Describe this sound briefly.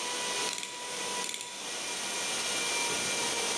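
Hand-held power drill running in long stretches, drilling rivet holes in sheet metal.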